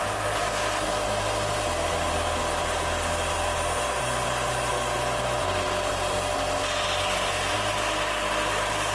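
Turbine engine and rotors of a large radio-controlled scale Agusta A109 helicopter running steadily in flight, a loud high whine over a wide hiss. The sound brightens and swells a little about six and a half seconds in.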